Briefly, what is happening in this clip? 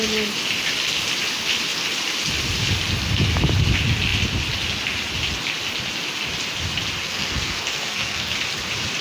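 Steady rain falling on wet ground and concrete, an even hiss, with low rumbles that come and go underneath.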